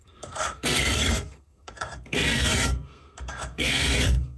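Round file rasping across a steel chainsaw cutter tooth in three slow strokes about a second and a half apart, each begun by a short light scrape. The file is cutting back the gullet of a damaged cutter.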